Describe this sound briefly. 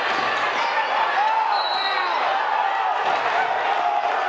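Basketball game in a gym: a steady din of crowd voices and shouting, with the ball bouncing on the hardwood court and short sharp knocks scattered throughout.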